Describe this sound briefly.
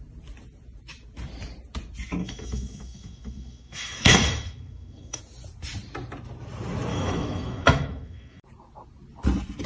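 Clunks, knocks and sliding rattles from a pull-out kitchen trash can being handled.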